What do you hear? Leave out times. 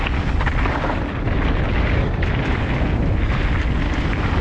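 Heavy wind rumble on a helmet-mounted camera's microphone as a mountain bike rides down a gravel trail, with the tyres crunching over loose gravel and the bike rattling throughout.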